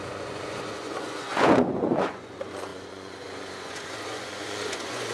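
Kawasaki ZX-600 sport bike's inline-four engine running steadily under way, with wind and road noise, heard from the bike; a brief loud rush of noise comes about two seconds in, and the engine note steps up slightly near the end.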